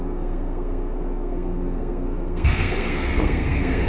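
Stationary JR 115 series 1000-subseries electric train humming steadily, then about two and a half seconds in its doors close with a sudden thud and a long hiss of released air from the pneumatic door engines.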